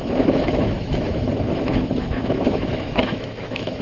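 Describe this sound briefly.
Mountain bike riding a dirt pump track.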